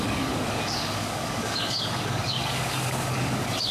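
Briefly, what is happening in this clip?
A low, steady motorcycle engine idle hum, with birds chirping in short high calls over it.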